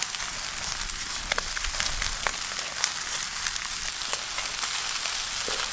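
Whole chickens roasting on spits over charcoal embers, sizzling with a steady hiss and scattered sharp crackles and pops.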